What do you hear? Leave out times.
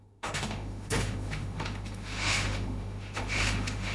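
Irregular knocks, clicks and short scraping or rustling sounds of household objects being handled and set down, over a steady low hum.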